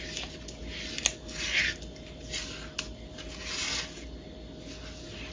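Spatula stirring and scraping thick, reducing milk in a nonstick frying pan: faint, irregular swishing strokes with a couple of light clicks against the pan, over a faint steady hum.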